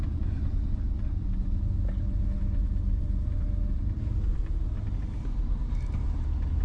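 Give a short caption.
Chevrolet rollback tow truck driving slowly, heard from inside the cab: a steady, low engine sound with no marked revving.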